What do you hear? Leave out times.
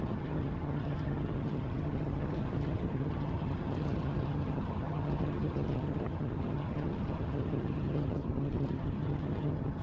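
Steady rumble of a car on the move: engine and tyre noise on the road, even and unbroken.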